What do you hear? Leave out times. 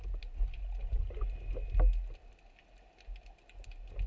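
Muffled underwater noise heard through an action camera's waterproof housing.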